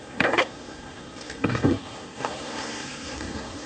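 A brass uruli holding crisp-roasted thin poha is handled with a couple of knocks, then the dry flakes begin to slide and rustle as the pan is tipped over a steel scoop; the dry rustle shows the poha has been roasted crisp.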